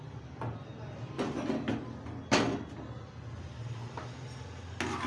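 A few knocks and scraping clatters of a metal spatula against an aluminium frying pan, the loudest a single sharp knock about halfway through, over a steady low hum.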